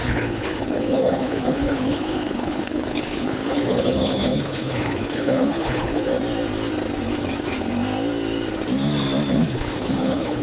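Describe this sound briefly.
Kamax KMX 250 two-stroke dirt bike engine being ridden on a trail, its revs rising and falling constantly with the throttle.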